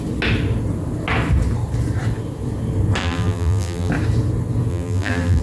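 Wooden rolling pin rolling out paratha dough on a cutting board, with sharp clicks about once a second as the pin knocks against the board, over a low steady hum.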